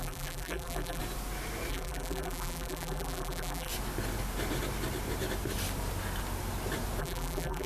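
Kaweco Sport fountain pen with a medium nib writing on a strip of paper: the nib scratches faintly and softly, with the light feedback that comes from the textured desk under the paper.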